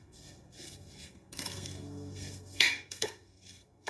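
Metal spoon stirring diced strawberries with sugar in a ceramic bowl, scraping and clinking against the bowl, with a sharper clink about three seconds in.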